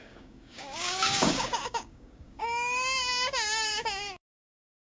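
A newborn baby crying: a short wail, then a longer, louder wavering cry that cuts off suddenly.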